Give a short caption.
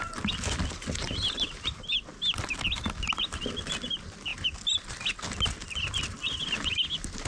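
Baby chicks peeping: many short, high chirps overlapping in quick succession, with frequent sharp clicks and taps among them.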